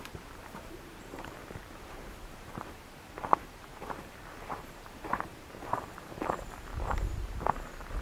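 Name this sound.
footsteps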